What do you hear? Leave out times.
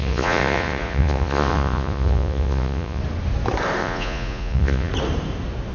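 Squash rally on a glass court.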